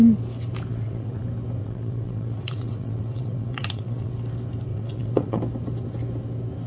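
A few faint clicks and taps as an airbrush and a small dropper bottle of airbrush paint are handled over the paint cup, above a steady low hum.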